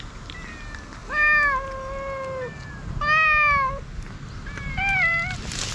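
Stray cats meowing, several separate drawn-out meows, the two loudest about one and three seconds in, each sliding down slightly in pitch. A crackling rustle joins in near the end.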